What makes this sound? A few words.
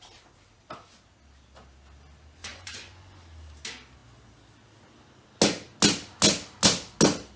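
hammer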